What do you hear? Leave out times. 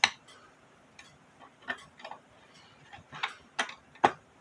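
A few sharp, irregularly spaced clicks and light knocks as parts inside a Hubert Herr cuckoo clock's wooden case are handled and worked by hand.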